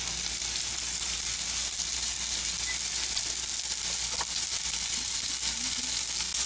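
Prosciutto-wrapped chicken frying in a hot cast iron skillet: a steady sizzle with fine crackling.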